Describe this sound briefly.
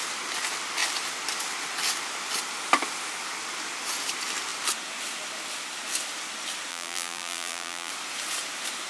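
Dry twigs snapped by hand for kindling.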